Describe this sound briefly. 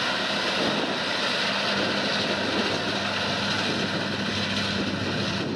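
John Deere S690i combine harvester working through wheat: a steady, loud engine drone mixed with the rushing clatter of the header and threshing machinery, with a constant low hum underneath.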